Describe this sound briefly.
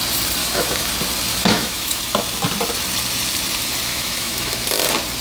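Pepper shrimp sizzling in oil in a frying pan while a wooden spoon stirs them.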